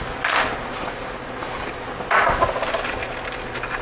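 Small objects handled on a hard bar counter: a short rustling thud about half a second in, then a sharper knock on the counter a little past two seconds, followed by faint small clicks and crinkles of a plastic zip bag being handled.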